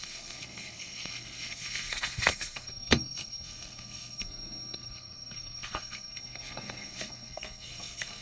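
Baseball trading cards flipped through by hand: soft sliding and flicking of card stock against card stock, with a sharp tap about two and a half seconds in.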